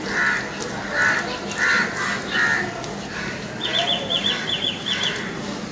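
Birds calling: four short calls about 0.7 s apart, then a quick run of high, rapidly repeated chirps a little after the middle.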